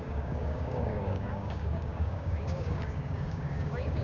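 C7 Corvette's V8 running with a low, steady exhaust rumble through its quad centre pipes as the car rolls slowly away, with no sharp revving.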